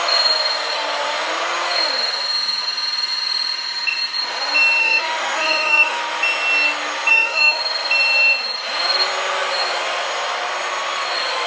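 Sound module of a LESU AT60H 1/16 RC articulated dump truck playing a truck engine sound that rises and falls as it drives. In the middle a reversing beep sounds about seven times, evenly spaced, as the truck backs up. A steady high whine comes and goes underneath, with the model's hydraulic pump running.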